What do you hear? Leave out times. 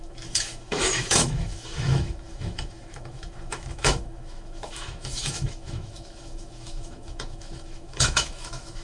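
A cardboard trading-card box being opened and hard plastic card holders handled on a table: light rustling broken by several sharp clicks and knocks.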